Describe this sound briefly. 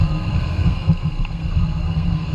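Kawasaki Ultra 150 jet ski's two-stroke three-cylinder engine running steadily while the craft cruises over the water, with the rush of water under the hull.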